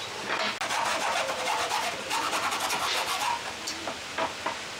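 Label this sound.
saw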